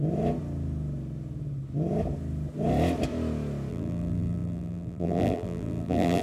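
2015+ Ford Mustang GT's 5.0 L V8 running through a Flowmaster American Thunder axle-back exhaust with Super 44 chambered mufflers, idling just after start-up and blipped to revs five times. It has a tame, traditional Flowmaster tone.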